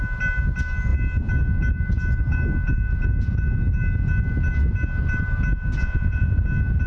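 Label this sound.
crossing bell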